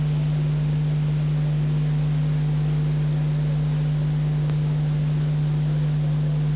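Steady electrical hum on an old video-tape soundtrack: one low unchanging tone with fainter overtones above it, and nothing else heard over it.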